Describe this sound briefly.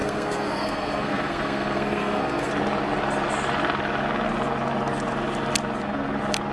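Light helicopter flying slowly while towing a stringing line, its engine and rotor giving a steady drone with a constant low hum.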